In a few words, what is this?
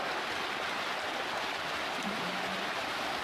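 fish splashing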